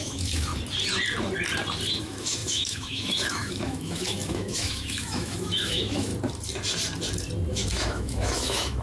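Soft, starchy rice being squished and mixed by hand, with wet chewing and lip-smacking mouth sounds. Short, irregular clicks and smacks follow one another throughout.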